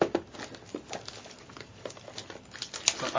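Plastic wrapping crinkling and crackling in short, irregular bursts and clicks as hands handle shrink-wrapped trading-card boxes.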